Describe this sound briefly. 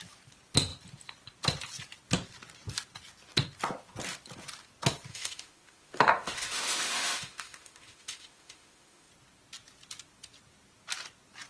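Parchment paper crinkling and rustling, with many small sharp clicks and taps, as a ground-chicken pizza crust is pressed out between two sheets.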